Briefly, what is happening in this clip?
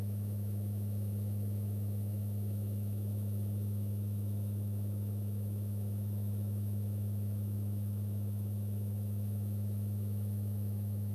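Cabin drone of a C-130 Hercules in cruise, heard from inside the aircraft.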